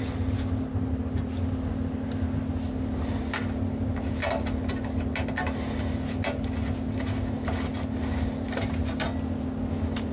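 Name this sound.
metal parts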